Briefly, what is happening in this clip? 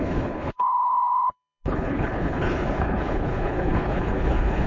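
Kart engine running hard on track, its pitch rising and falling with throttle through the corners.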